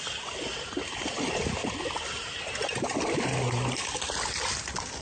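Water splashing and trickling as a hooked smallmouth bass is played in to the river's edge, with scattered clicks and rustles of handling in the last second or so.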